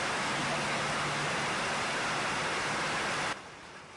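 Loud static hiss, an even white-noise effect laid over the sound, which cuts off abruptly about three and a half seconds in, leaving quieter room sound.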